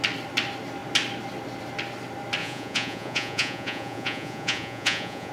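Chalk striking and writing on a blackboard: a string of about a dozen sharp, irregular clicks, a few a second, over a faint steady room hum.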